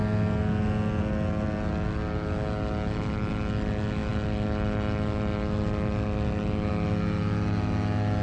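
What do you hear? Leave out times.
Suzuki GSX-R150 single-cylinder motorcycle engine running steadily at high revs at highway speed, with wind noise over the microphone.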